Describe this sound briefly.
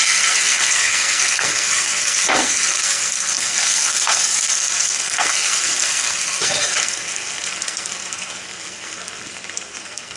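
Sauce-dipped potato tacos frying in hot oil in a nonstick pan: a loud sizzle starts suddenly as a taco goes into the oil.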